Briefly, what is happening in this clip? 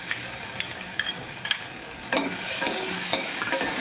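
Soaked sago pearls going into a steel pot greased with ghee.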